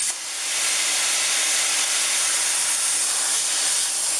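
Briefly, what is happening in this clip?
CNC oxy-fuel cutting torch hissing steadily.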